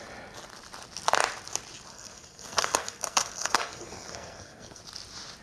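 Plastic bubble wrap crinkling and crackling as it is handled and wrapped, with the loudest bursts about a second in and again around two and a half to three and a half seconds in.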